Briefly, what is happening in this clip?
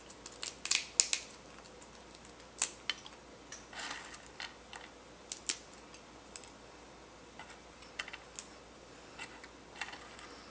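Dried vanilla beans snapped into pieces by hand and dropped into a glass jar: irregular sharp little snaps and clicks, a dozen or so.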